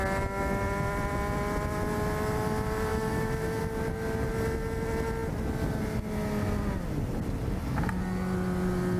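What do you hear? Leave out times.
Yamaha XJ6 inline-four motorcycle engine through an open, straight-piped exhaust, pulling hard at highway speed.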